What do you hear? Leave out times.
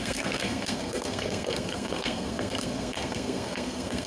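Plastic poultry shrink bag holding a whole dressed chicken crinkling and crackling as it is dipped and held in hot water.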